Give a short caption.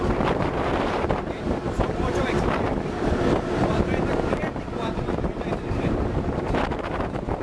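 Wind buffeting the microphone on a warship's open deck, a steady rushing noise with no break.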